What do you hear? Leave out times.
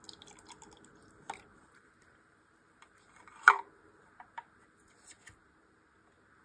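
Plastic parts of a brush-cleaning water dispenser being handled and fitted together.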